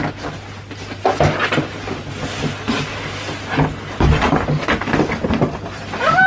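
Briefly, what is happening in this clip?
Cardboard boxes being handled: the iMac's retail box scraping and knocking against the inside of its cardboard shipping box as it is worked up and out.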